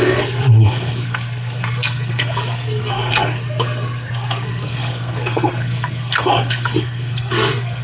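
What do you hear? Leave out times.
Small scattered mouth clicks and lip smacks, with a few sips of hot tea from a glass mug, over a steady low hum.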